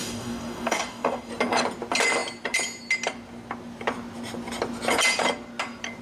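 Square metal tube being shifted and seated in a metal V-block in a chop-saw vise: a run of irregular metal clinks and knocks.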